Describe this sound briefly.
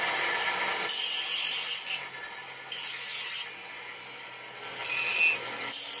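Electric bench grinder running with a steady motor whine while a large steel butcher's knife is sharpened on its stone wheel.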